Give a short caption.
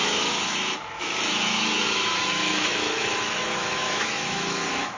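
Floor machine working over wooden terrace decking, a steady rubbing hiss of abrasive on wood.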